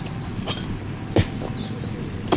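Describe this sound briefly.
A metal hand hoe chopping and scraping into dry, sandy soil. A few scraping sweeps come first.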